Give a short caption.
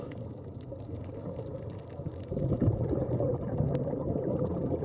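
Underwater scuba breathing.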